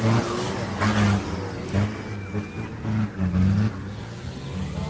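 Off-road 4x4 engine revving in repeated surges, rising and falling about once a second, with bursts of rougher noise in the first second or so.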